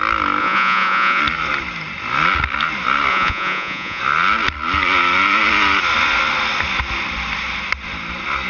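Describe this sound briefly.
Suzuki 250 motocross bike engine heard close up while riding a dirt track, its pitch climbing and falling over and over as the rider opens and closes the throttle and shifts.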